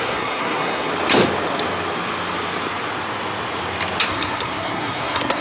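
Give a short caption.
Doors of a conversion van being worked.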